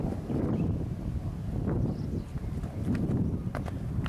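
Wind buffeting the camera microphone in a low, gusting rumble, with two short clicks near the end.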